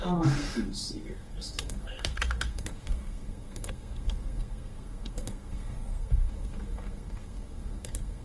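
Sparse, quiet clicks and taps of a computer keyboard, after a brief trailing laugh-like voice in the first second, with a couple of soft low thumps.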